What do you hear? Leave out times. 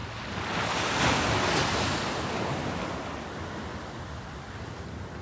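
Ocean waves breaking on a sandy beach.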